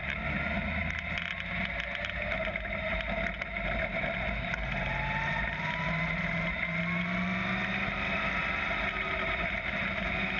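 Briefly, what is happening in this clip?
410 sprint car's methanol-burning V8 heard from on board the car, running at speed on track.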